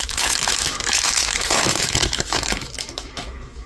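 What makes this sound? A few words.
card pack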